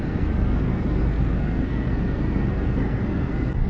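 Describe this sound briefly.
Steady engine hum and road noise heard from inside an SUV's cabin as it drives slowly through city traffic.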